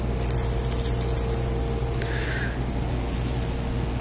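Steady low room hum with faint, brief rustling in the first second.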